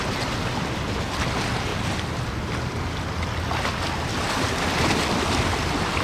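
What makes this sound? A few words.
wind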